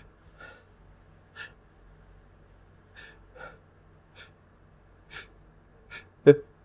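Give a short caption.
A person's sneeze build-up.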